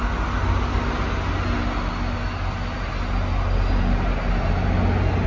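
NJ Transit passenger coaches rolling past along a station platform: a steady low rumble of steel wheels on the rails, with a faint humming tone that fades in and out.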